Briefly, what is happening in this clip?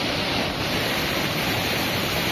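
Muddy floodwater rushing steadily over the edge of a concrete ford and churning below it.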